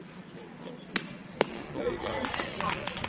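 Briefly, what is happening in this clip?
Fastpitch softball bat striking a pitched ball.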